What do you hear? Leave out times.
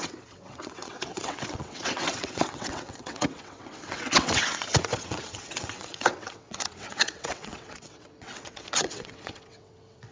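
Corrugated cardboard shipping box being torn open by hand.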